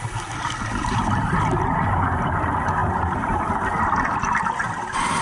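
Muffled underwater rumble picked up by a camera in a waterproof housing, steady and low, with a brighter hiss coming in about five seconds in.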